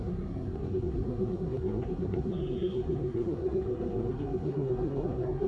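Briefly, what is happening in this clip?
Steady engine-like drone with a fixed hum.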